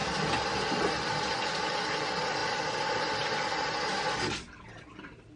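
Bathroom tap running into the sink, a steady rush of water that is turned off suddenly about four and a half seconds in.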